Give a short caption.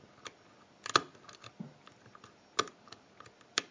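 Steel hook pick probing and lifting the pin stacks of a WILKA six-pin euro cylinder held under tension: sharp little metallic clicks and ticks at irregular intervals, with short quiet gaps between.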